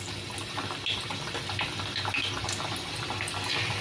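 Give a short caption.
Gujiya pastries deep-frying in hot oil in a kadai: a faint steady sizzle with scattered small pops and crackles.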